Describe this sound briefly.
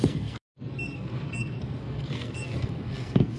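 Grocery checkout.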